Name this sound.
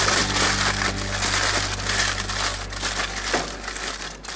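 aluminium foil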